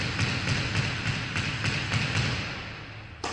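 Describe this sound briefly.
Squash rally.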